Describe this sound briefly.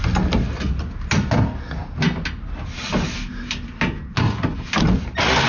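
Power drill spinning out the screws that hold an exhaust heat shield.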